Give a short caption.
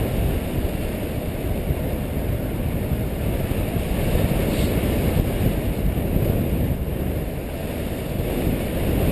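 Wind noise from the airflow of a tandem paraglider in flight buffeting the camera microphone: a steady low rumble that swells and eases slightly.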